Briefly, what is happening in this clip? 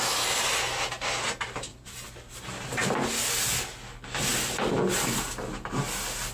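Wallpaper being unrolled and smoothed by hand onto a pasted wall.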